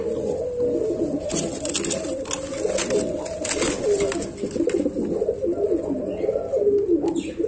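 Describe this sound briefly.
Domestic pigeons cooing: a steady run of low, overlapping coos.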